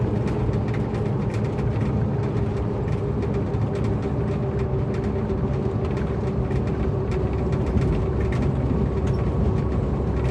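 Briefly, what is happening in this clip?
A heavy tow truck's engine droning steadily at highway speed, with road noise, heard inside the cab.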